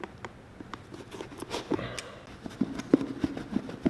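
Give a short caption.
Utility knife cutting through old welt stitching while end nippers grip and pull the leather welt strip off a boot: a string of sharp, irregular clicks and snaps with a few longer scrapes.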